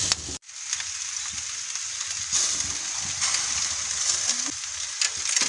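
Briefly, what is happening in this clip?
Rib-eye steaks sizzling and crackling on a grill grate over hot coals.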